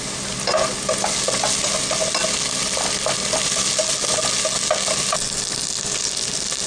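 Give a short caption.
Sliced shallots sizzling in hot vegetable oil in a pot.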